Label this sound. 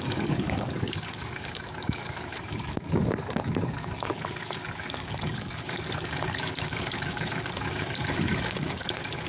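sea water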